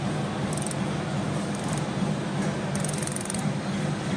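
Steady machine hum over a constant noisy din, with a few brief high hisses about a second apart and a longer one about two and a half seconds in.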